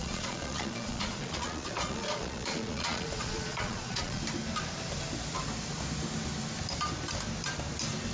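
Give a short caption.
Two steel spatulas chopping and scraping cabbage on a hot flat-top griddle: sharp, irregular clacks of metal on metal over a steady sizzle as the cabbage cooks in a splash of water.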